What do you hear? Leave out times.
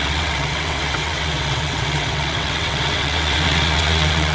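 Challenger II ultralight's engine and propeller droning steadily in cruise flight, heard aboard with a steady wind rush.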